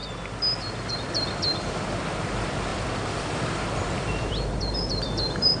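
A small songbird singing twice over a steady outdoor background hiss. Each phrase is a few quick high notes lasting about a second, one near the start and one near the end.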